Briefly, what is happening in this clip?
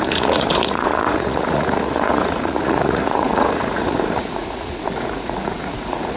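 Domestic cat purring steadily.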